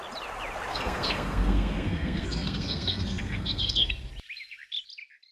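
Small birds chirping over steady outdoor background noise, fading in. The background noise cuts off abruptly about three-quarters of the way through, and the last few chirps trail off shortly after.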